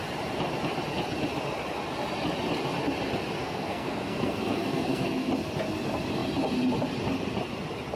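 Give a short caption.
Kolkata suburban EMU (electric multiple unit) local train passing close by: a steady loud rumble of its wheels running on the rails, with occasional sharp clicks.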